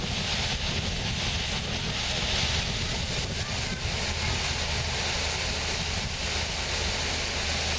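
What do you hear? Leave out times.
Canal lock filling: water from the open gate paddles gushing and churning into the lock chamber as a loud, steady rush.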